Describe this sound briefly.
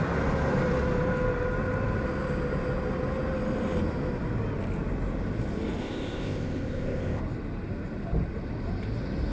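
An open Maruti Gypsy jeep driving slowly.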